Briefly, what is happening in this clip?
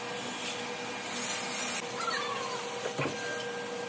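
Motor-driven trough mixer running with a steady hum while churning damp moulding sand.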